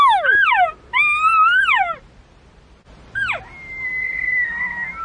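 Elk calling during the rut: two loud squealing calls, the first sliding steeply down and the second rising then falling. Then, after a pause, a quieter call drops into a long, steady high whistle and ends on a short lower note, like a bull's bugle.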